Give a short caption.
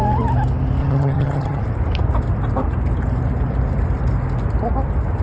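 Flock of hens clucking softly as they feed.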